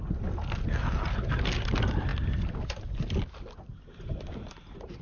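Wind buffeting the microphone, with rustling and clicking from bait and fishing tackle being handled. The wind eases about three and a half seconds in.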